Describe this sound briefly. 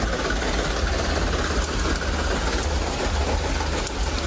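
A truck's engine running steadily at low revs close by, a continuous low rumble with no change in pace.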